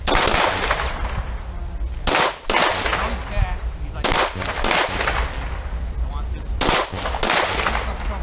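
Semi-automatic pistols fired by two shooters: about eight sharp shots, loosely paired and spaced roughly two seconds apart, each followed by a brief echo.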